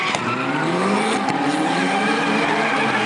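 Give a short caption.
Drift cars' engines revving hard, their pitch sweeping up and down over and over as the throttle is worked through a slide, with tyre squeal. The notes of more than one engine overlap at times, and a few sharp pops cut through.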